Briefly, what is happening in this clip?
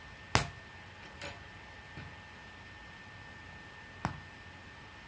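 K'nex plastic rods and connectors clicking as they are snapped together by hand: three sharp clicks.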